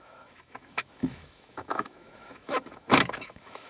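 A scattering of short plastic clicks and knocks as the dash-top clock display unit of a 2010 Ford Fiesta is worked loose and lifted out of its housing by hand. The loudest knock comes about three seconds in.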